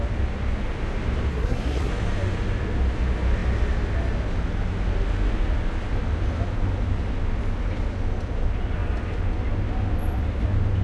Marseille (distant)
City, Distant, Marseille